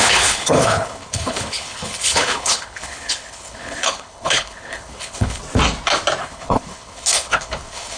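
Irregular metallic clicks and clanks of cable clamps and tools being fitted to a car battery's terminals by hand, with a heavier knock about five and a half seconds in.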